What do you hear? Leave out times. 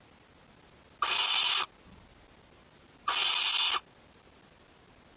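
Barn owl chicks giving their begging hiss calls.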